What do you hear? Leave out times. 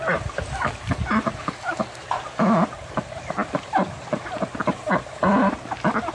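Domestic ducks quacking repeatedly: short calls coming at irregular intervals, some louder than others.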